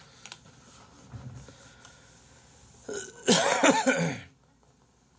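A man coughing hard several times in a row, in one fit lasting about a second and a half, starting about three seconds in.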